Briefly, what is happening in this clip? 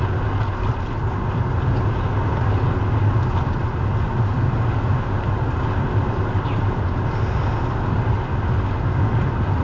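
Steady low rumble of wind and road noise on a GoPro Hero10 Black's microphone during a bike ride.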